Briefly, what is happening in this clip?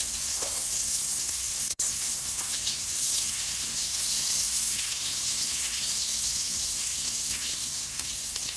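A stick of garlic butter sizzling as it melts in a hot non-stick wok, a steady crackling hiss. A wooden spoon pushes the butter around in the pan.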